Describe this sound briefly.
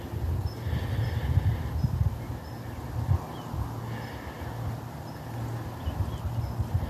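Footsteps pushing through brambles and dry undergrowth.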